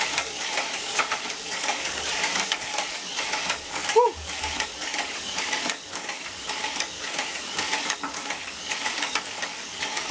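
Tamiya Mini 4WD car with an Atomic-Tuned 2 motor running laps on a plastic track: a steady high-pitched whir from the motor and gears, with rapid clattering clicks as the car runs against the track walls. A short chirp sounds about four seconds in.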